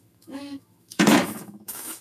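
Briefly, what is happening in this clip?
A man eating a bite of pizza: soft chewing and mouth noises with a few light clicks and clinks.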